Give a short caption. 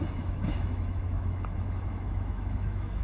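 A DR1A-series diesel multiple unit pulling away.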